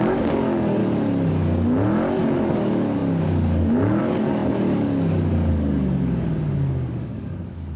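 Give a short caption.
Car engine revving in repeated throttle blips.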